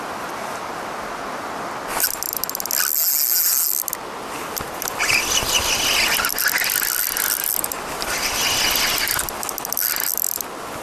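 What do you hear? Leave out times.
Spinning reel's drag buzzing with fast clicks in bursts as a hooked coho salmon pulls line.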